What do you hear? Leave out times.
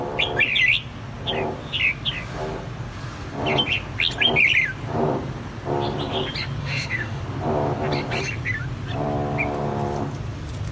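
Caged red-whiskered bulbuls calling and singing in short, quick phrases, one after another, sparring back and forth. A steady low hum runs underneath.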